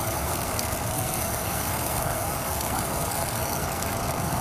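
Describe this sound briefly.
Single-burner butane canister stove burning steadily under a rectangular frying pan.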